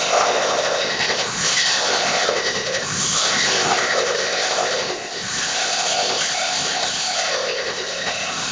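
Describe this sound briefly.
INGCO corded electric drill in a drill stand running without a break as it bores down into a workpiece. Its pitch dips and recovers over and over as the bit bites under feed pressure.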